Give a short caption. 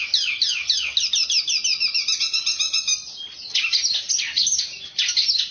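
Caged lark singing continuously.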